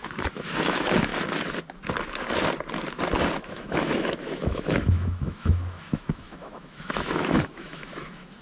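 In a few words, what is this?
crunching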